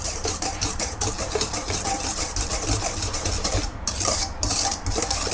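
Wire whisk beating a thin egg mixture in a stainless steel bowl: a steady, rapid clatter and scrape of the wires against the metal bowl with liquid sloshing.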